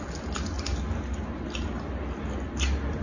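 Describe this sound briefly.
Close-up eating sounds: chewing grilled egg with herbs, with many scattered wet mouth clicks and smacks over a steady low hum.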